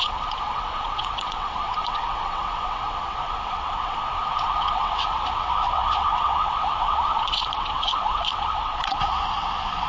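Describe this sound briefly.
A steady, fast-pulsing drone at a middle pitch runs throughout, with scattered sharp clicks, some in quick groups of two or three.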